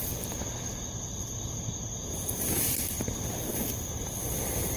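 Insects trilling in the field: one steady high-pitched drone, with a soft hiss swelling from about halfway and a single click about three seconds in.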